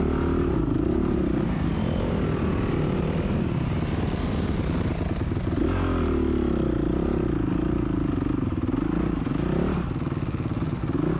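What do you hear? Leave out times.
Enduro dirt bike engine running under load on a steep rocky climb, its pitch rising and falling repeatedly as the throttle is worked on and off.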